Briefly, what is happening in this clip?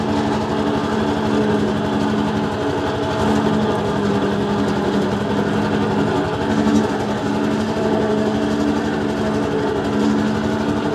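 A small tractor's engine running steadily as it drives along a snowy track, heard from inside its cab.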